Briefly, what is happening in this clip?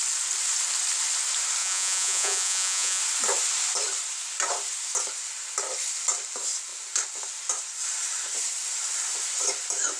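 Freshly washed mushroom pieces sizzling loudly in hot oil in an aluminium kadai.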